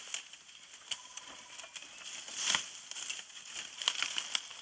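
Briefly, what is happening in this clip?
Dry bamboo leaves and stems rustling and snapping as a person pushes out through a bamboo clump, with scattered sharp clicks and a woven plastic sack crinkling.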